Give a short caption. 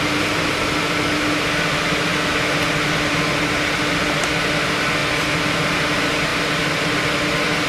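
Steady mechanical hum and hiss.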